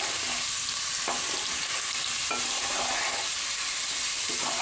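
Whole parboiled potatoes sizzling steadily as they fry in hot oil in a non-stick kadai, while a wooden spatula turns them, scraping and knocking against the pan a few times.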